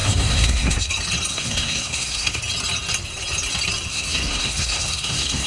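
Barbed wire being wound onto a hand-cranked Walters Fencing wire winder: a continuous metallic rattle and clatter as the wire runs through the guide ring onto the spool. A low rumble underneath stops about a second in.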